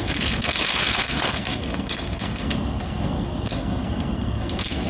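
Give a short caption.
Foil seasoning sachet from a packet of instant noodles crinkling as it is handled and cut open with scissors.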